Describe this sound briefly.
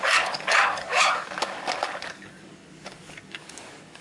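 Plastic parts of a disassembled See 'n Say toy being handled, with many sharp clicks and knocks, over a muffled voice that is not clear enough to make out words.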